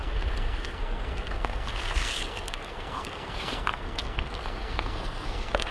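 River water running and lapping around a drift boat, with wind rumbling low on the microphone and a few light clicks. Two brief hissing swishes come about two and about three and a half seconds in.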